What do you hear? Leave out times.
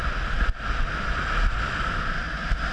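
Wind buffeting the microphone of a downhill skier's camera, a heavy low rumble, with the steady hiss of skis sliding over snow.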